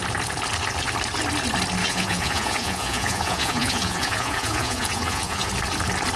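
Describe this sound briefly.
Fish and okra sauce simmering in a pan on the stove: a steady bubbling with many small pops.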